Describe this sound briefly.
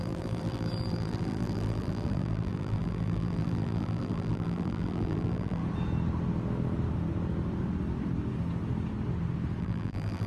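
Street traffic: motorcycles and cars running past, a steady rumble of engines and tyres.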